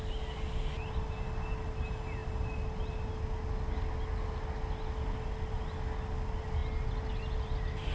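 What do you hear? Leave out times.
Outdoor ambience of low wind rumble with a steady hum and faint chirps.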